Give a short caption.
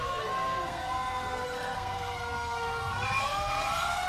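Several fire truck sirens wailing at once and out of step, their rising and falling tones crossing one another.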